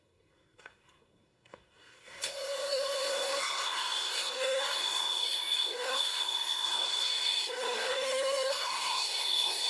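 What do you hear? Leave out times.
A few quiet handling knocks.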